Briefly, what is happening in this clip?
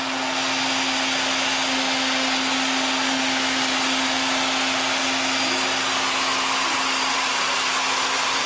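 Wood router spindle on a home-built CNC machine running at full speed while its bit cuts lettering into a pine board: a steady motor hum and high whine under an even hiss, unchanging in level.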